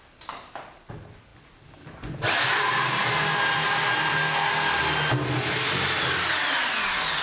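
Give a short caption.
Handheld electric drill boring a mortise slot into the edge of a wooden door, running in long bursts with pauses between them. Between the first runs come a handful of sharp knocks.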